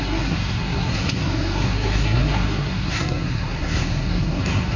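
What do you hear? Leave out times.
Diesel engine of a Thaco Forland truck loaded with acacia logs, labouring as it climbs a steep dirt track.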